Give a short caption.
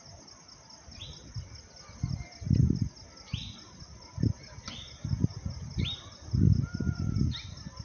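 Outdoor hillside ambience: a steady, high, pulsing insect buzz, with scattered bird calls.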